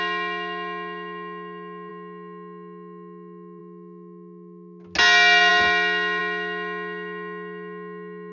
Randonnai (Orne)
Église St-Malo
Le Glas